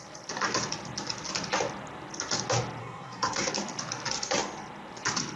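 Computer keyboard being typed on: an irregular run of faint, separate keystrokes.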